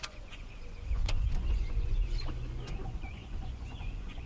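Songbirds chirping over a low rumble that swells between about one and three seconds in, with a few sharp clicks.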